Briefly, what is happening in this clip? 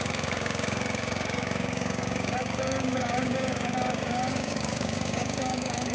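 Diesel engines of two-wheel power tillers running steadily, with a crowd's shouting voices over them.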